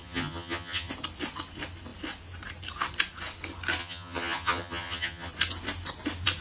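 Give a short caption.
Close-miked chewing of mouthfuls of food.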